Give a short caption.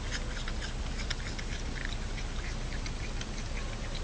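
Raccoon chewing a piece of apple.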